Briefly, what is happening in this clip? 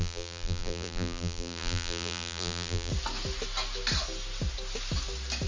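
Long metal spatula scraping and knocking against a stainless steel wok while sliced pork is stir-fried, over a steady sizzle.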